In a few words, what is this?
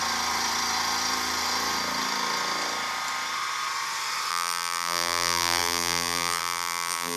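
milling machine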